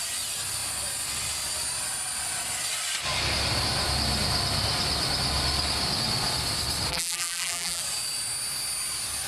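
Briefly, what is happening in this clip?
CNC plasma torch cutting slots in square steel tube.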